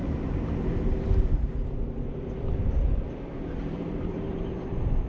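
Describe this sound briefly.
Road traffic passing close by a moving bicycle, over a steady rush of wind and road noise.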